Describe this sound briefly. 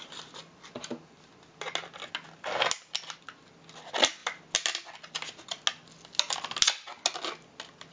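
Black plastic shell of an HP HSTNN-LB88 laptop battery pack being pried open with a flat screwdriver.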